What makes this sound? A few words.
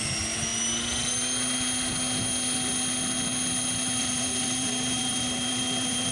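RC helicopter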